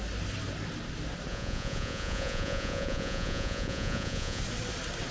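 Street traffic: a vehicle's engine rumble and tyre noise, getting louder about halfway through as it passes close by.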